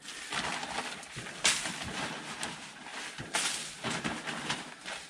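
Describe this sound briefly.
Irregular scraping and rustling as old bedding is cleaned out of a chicken pen.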